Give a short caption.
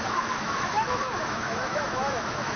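Water running steadily down water-park slides and splashing into the pool below, with faint distant voices.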